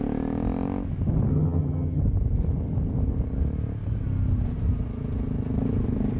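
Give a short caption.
KTM RC 125's single-cylinder engine running under way, heard from the rider's helmet, its revs rising and falling with the gear changes.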